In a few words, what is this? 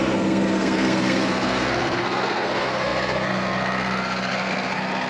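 tractor engine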